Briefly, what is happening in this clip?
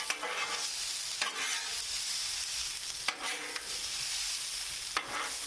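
Shredded hash browns sizzling in hot oil on a Blackstone flat-top steel griddle.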